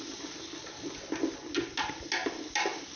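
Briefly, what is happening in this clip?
A slotted wooden spoon stirring diced onion and celery in a metal stockpot over a low, steady sizzle of the vegetables starting to sweat in olive oil.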